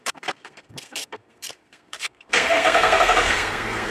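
A run of sharp clicks and knocks as the plastic intake housing and tube are fitted into place. About two seconds in, the truck's 3.0-litre Duramax inline-six turbodiesel starts with a loud burst and settles into a steady idle.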